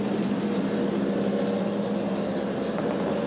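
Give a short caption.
Woodmaster 725 thickness planer running.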